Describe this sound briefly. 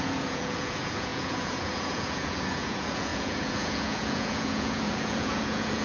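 Horizontal hydraulic baler running: a steady mechanical drone with a low hum and a faint higher whine that comes and goes.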